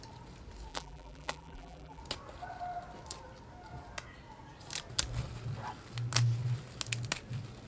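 Crisp lettuce leaves rustling and crackling as hands toss them into a glass bowl. The crackles are sparse and sharp at first, then come thick and fast in the second half as the leaves are mixed.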